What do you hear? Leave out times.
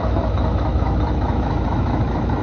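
Scania 113 truck's 360 hp inline-six diesel running steadily at low revs, near idle.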